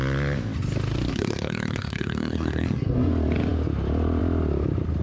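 ATV engine running under throttle on a dirt trail, climbing in pitch as it accelerates at the start and then holding on with small rises and falls, along with the clatter of the quad over rough ground.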